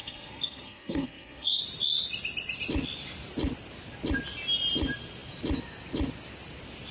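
Nine sharp clicks, roughly one a second and quickening near the middle. Birds chirp from about half a second to two and a half seconds in.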